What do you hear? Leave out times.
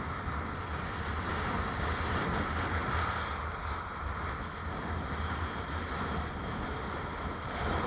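Strong wind buffeting an action camera's microphone while kitesurfing, with the rush of the board through choppy, foaming surf.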